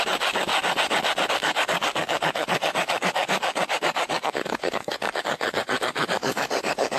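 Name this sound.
hand saw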